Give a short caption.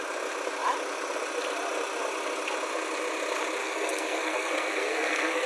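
JCB 3DX backhoe loader's diesel engine running steadily as the backhoe arm digs soil.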